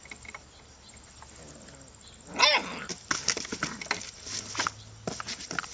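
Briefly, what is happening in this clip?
Steady high chirring of insects, with young puppies scuffling on the grass and knocking about a cardboard box.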